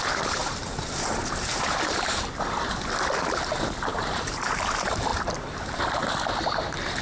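Footsteps wading in tall boots through shallow floodwater and wet grass: uneven splashing and sloshing with each step.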